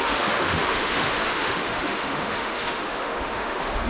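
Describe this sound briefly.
Shallow, fast river water rushing and splashing around a kayak's bow as it runs a riffle, with a few low buffets of wind on the microphone.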